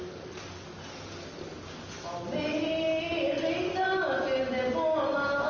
berlin: u-bahnhof schönleinstraße - station ambience /w singer
recorded while waiting for a train, with recorder sitting in the pocket. Station ambience, a woman sits on the steps singing and begging for money.
(Sony PCM D50)